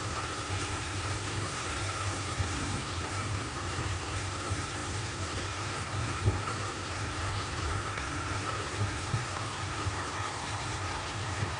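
Pak choi and mushrooms sizzling steadily in a nonstick wok as they are stir-fried, turned with a silicone spatula that gives a few faint taps. A steady low hum runs underneath.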